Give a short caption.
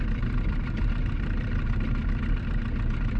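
Boat's outboard motor running steadily at slow trolling speed, heard from on board.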